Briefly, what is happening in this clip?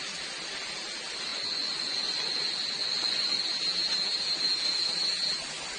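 Night-time forest ambience: a steady, high-pitched chorus of night insects over a constant hiss.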